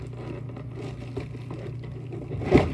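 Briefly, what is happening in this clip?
Handling noise from a boxed action figure's plastic-windowed packaging: scattered taps and crinkles.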